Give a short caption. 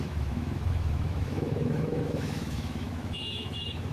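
Cars and motorbikes running through floodwater on a road, their engines making a steady low rumble.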